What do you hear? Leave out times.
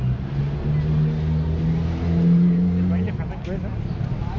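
A motor vehicle on the road beside the promenade accelerating past.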